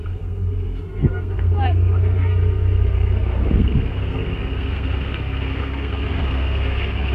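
Motorboat engine running at low speed, a steady low drone that grows a little louder about one and a half seconds in.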